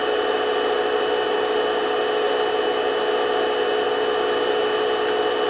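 Steady background hum and hiss of a small room, with a few faint constant tones and no other sound.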